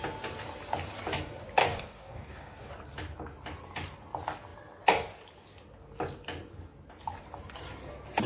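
Silicone spatula and steel spoon stirring thick yogurt-spice marinade through raw mutton pieces in a metal pressure cooker: wet squelching with scattered knocks and scrapes against the pot. The sharpest knocks come about one and a half and four and a half seconds in.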